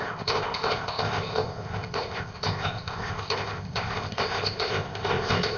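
Toilet cistern push-button flush being unscrewed by hand: irregular clicking and ratcheting as the threaded button is turned, about two or three clicks a second.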